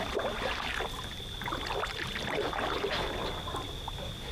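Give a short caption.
Canoe paddle strokes through calm water.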